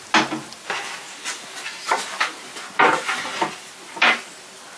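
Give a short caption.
A handful of sharp wooden knocks and clatters as a wooden rolling pin and round dough board are handled and set down on a table.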